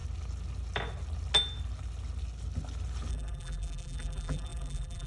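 Wooden spoon stirring a thick, creamy chicken curry in a stainless steel pot, with two sharp knocks against the pot about half a second in and half a second later, each ringing briefly, the second louder. A steady low hum lies underneath.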